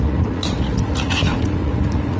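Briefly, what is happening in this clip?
Steel spoon stirring raw anchovies through a thick, wet spiced batter in a bowl: irregular scrapes and squelches of the spoon against the bowl.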